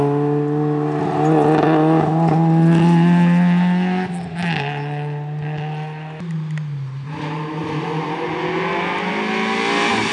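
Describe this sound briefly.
Opel Kadett GSi rally car's four-cylinder engine revving hard, its pitch climbing and dropping again and again as the car is driven across a grassy field.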